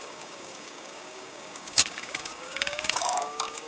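Hand work on a Hardinge HC chucking lathe: a single sharp metallic click about halfway through, then a short flurry of light clinks and rattles as the chuck and turret tooling are handled. A faint, slowly rising tone comes in near the end.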